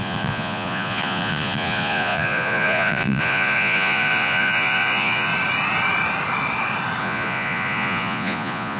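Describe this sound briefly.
The whine of an RC warbird's electric motor and propeller (ParkZone F4U-1A Corsair) flying overhead, its pitch gliding as it passes. The whine is fairly faint, over low wind rumble on the microphone.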